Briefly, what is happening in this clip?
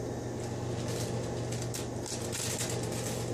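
Parchment paper crinkling and rustling in short crackles as its edges are folded over and pressed down to seal a papillote.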